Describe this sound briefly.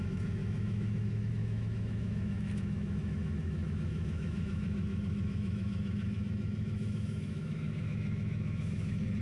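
Diesel locomotives of a CSX double-stack freight train passing close, their engines running with a steady low drone and fast throb.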